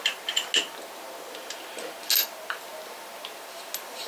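Small metal clicks and taps of a hydraulic hose fitting being handled and fitted to a homemade adapter on a brake cylinder. There are a few quick clicks at the start and one sharper click about two seconds in.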